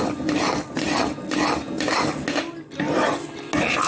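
Perforated steel spatula stirring and scraping thick apple halwa around a pan, with rasping strokes about twice a second as the ghee is worked in. There is one sharper knock of the spatula against the pan near the end.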